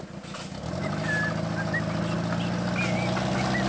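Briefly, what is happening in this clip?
1985 Pontiac 6000's engine running hard as the car is driven through mud.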